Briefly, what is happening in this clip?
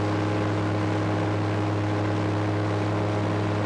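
Searey amphibian's pusher engine and propeller heard from inside the cockpit, running at a steady power setting.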